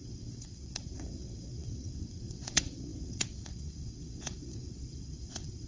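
Wood campfire burning, crackling with sharp, irregular pops over a low steady rumble; the two loudest pops come about two and a half seconds in, half a second apart.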